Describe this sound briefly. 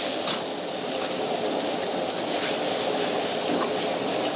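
Stir-frying in a steel wok over a high-powered gas burner: a steady loud sizzle and hiss of food and liquid in the hot wok, with the burner's flame running underneath. A metal ladle scrapes and clatters against the wok, and the sound breaks off briefly a couple of times.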